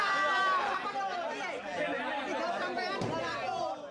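Several men's voices shouting over one another at once, loud and overlapping, in a heated confrontation.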